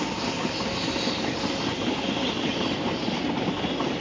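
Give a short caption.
Narrow-gauge diesel locomotive hauling a short train of wagons, its engine and wheels running.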